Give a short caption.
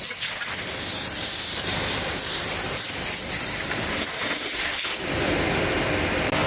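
Industrial panel sanding line running, a steady noise of motors and air with no clear pitch.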